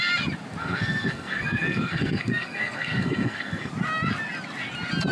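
Repeated short, high-pitched animal calls, several a second, some bending in pitch, over irregular low knocking.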